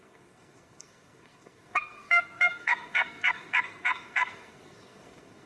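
A series of about nine evenly spaced turkey yelps, loud and close, over roughly two and a half seconds, with a sharp click just before the first note.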